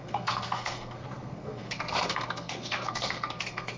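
Typing on a computer keyboard: a short run of rapid key clicks about half a second in, then a longer run from about two seconds in, over a faint steady low hum.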